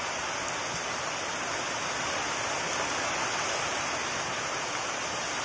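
Heavy rain pouring down steadily, an even rushing hiss.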